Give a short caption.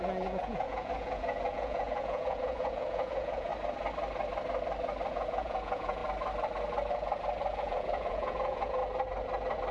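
A small truck's engine running steadily, with people's voices mixed in.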